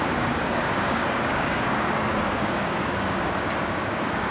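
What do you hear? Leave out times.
Small birds chirping now and then, in short high calls, over a steady distant outdoor rush.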